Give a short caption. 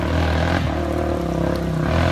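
ATV engines revving as the four-wheelers drive up a shallow creek, with water splashing. The engines grow louder as they approach.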